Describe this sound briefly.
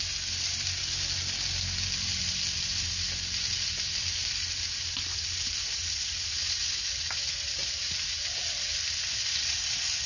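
Chopped onion and spices sizzling steadily in hot oil in a pan while being stirred, as the curry base is cooked down.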